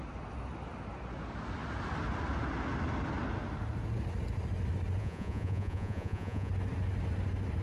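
Street traffic: a car drives past, its tyre and engine noise swelling about one and a half to two and a half seconds in. A low rumble follows and holds through the rest.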